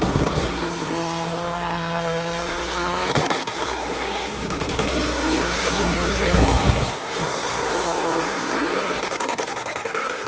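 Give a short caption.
Truck doing a burnout: its engine is held at high revs that keep rising and falling, with the rear tires spinning and squealing on the pad.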